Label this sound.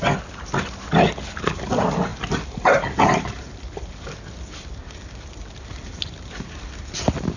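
dog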